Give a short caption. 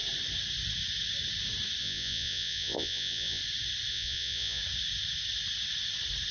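Steady insect chorus, a constant high-pitched drone.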